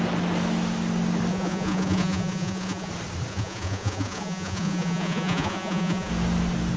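Ocean surf washing in a steady rush, with a steady low hum underneath that fades out and back in a few times.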